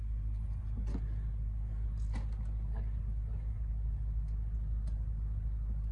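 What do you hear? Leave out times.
A steady low rumble, with a few faint short scrapes or knocks over it.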